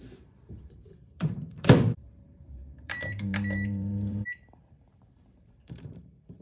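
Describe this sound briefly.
Microwave oven in use: knocks as a ceramic bowl goes onto the glass turntable and the door is shut.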